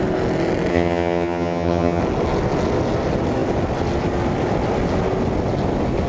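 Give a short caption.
Short-track stock car engine running hard at racing speed, heard from an onboard camera with heavy wind rush over the microphone.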